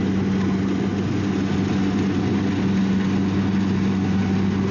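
Kubota combine harvester's diesel engine running steadily with an even hum as the machine cuts rice.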